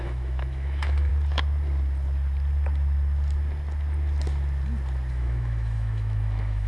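Wind rumbling on a head-mounted camera's microphone, with a few faint clicks and snaps over it.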